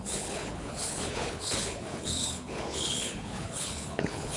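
Toothed metal sweat scraper raking through a pony's thick shedding winter coat in repeated rasping strokes, about one and a half a second, pulling out loose hair. One sharp click about four seconds in.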